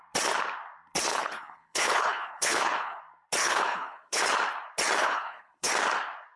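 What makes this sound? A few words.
pistol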